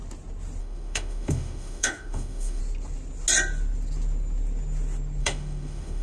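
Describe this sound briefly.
A stuffed paratha being rolled out with a rolling pin on a marble rolling board.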